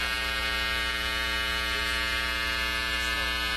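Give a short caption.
Steady electrical mains hum with many overtones, filling the audio feed: a fault in the livestream's sound. A faint voice is just audible underneath it.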